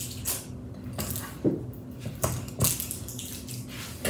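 A small plastic candy tube and its wrapper being handled and worked open by hand: about half a dozen short plastic clicks and crinkling rustles.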